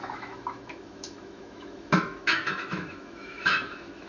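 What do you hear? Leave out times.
Kitchen utensils, a metal funnel and glass jars clinking and clattering at a sink, with short bursts of splashing liquid.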